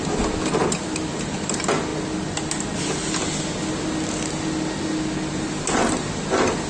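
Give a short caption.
Hand tools on metal as the clutch and variator nuts of a Honda PCX scooter are tightened with a torque wrench: scattered sharp clicks and clanks.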